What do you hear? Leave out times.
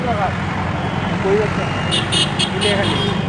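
Street traffic: a steady low engine hum from idling and passing vehicles.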